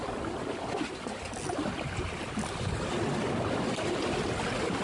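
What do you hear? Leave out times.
Small sea waves sloshing and splashing close by, with wind on the microphone and a few light knocks.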